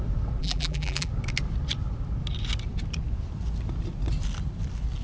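Screwdriver tip scraping and clicking against the edge of a metal water shut-off box plate as dirt and dry grass are picked out of the gap, in a run of short sharp ticks with a few brief scrapes, over a steady low rumble.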